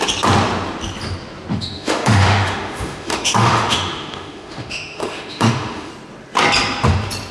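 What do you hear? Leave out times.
Squash rally.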